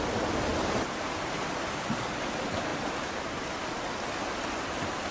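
Tsunami floodwater rushing: a steady, even roar of moving water that never lets up.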